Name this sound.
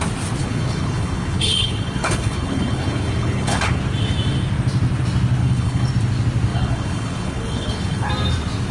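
chopping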